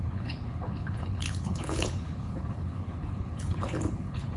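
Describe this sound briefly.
Close-miked chewing of food with the mouth closed: soft wet mouth clicks and smacks.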